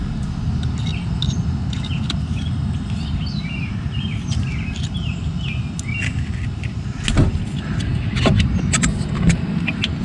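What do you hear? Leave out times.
Small metal clicks and clinks of pliers working a cotter pin into a tie rod end's castle nut, with a few sharper metal knocks.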